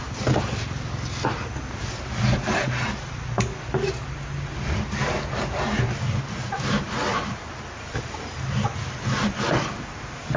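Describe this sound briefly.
A large kitchen knife slicing and chopping raw beef on a wooden cutting board: scraping, sawing strokes of the blade through the meat, with irregular sharp knocks where the blade hits the board.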